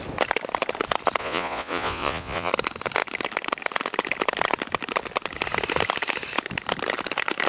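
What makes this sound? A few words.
lake ice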